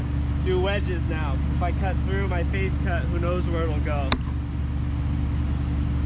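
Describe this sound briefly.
Chainsaw making the back cut of a felling on a Douglas fir.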